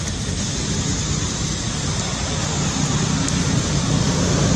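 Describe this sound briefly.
Steady outdoor background noise.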